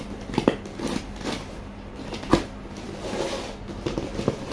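Scissors cutting through the packing tape and paper label of a cardboard parcel: irregular snips and crackles of tape and cardboard, the sharpest click about two and a half seconds in.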